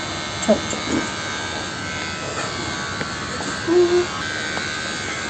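Cordless electric pet hair clipper running with a steady buzz as it trims a long-haired white cat's coat. Two short calls rise over it, about half a second in and again about three and a half seconds in.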